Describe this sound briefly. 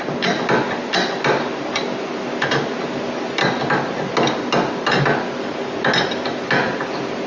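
Irregular metallic clinks and knocks of hand tools and metal parts being handled and worked, several dozen sharp strikes unevenly spaced, over a steady low hum.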